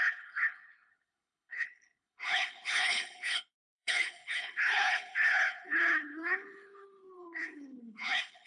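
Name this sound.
duck, horse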